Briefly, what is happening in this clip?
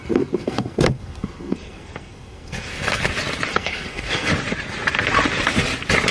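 Black fabric window covers being handled and fitted inside a car.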